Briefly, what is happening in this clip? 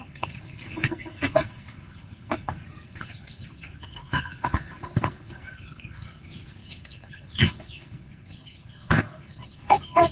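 Shamo chickens clucking.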